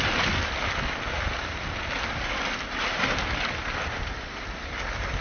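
Stormy wind gusting and buffeting the microphone with a low rumble, over a steady hiss of rain. It swells at the start and again about two and a half seconds in.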